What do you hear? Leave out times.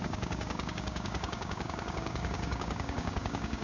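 Helicopter rotor chop.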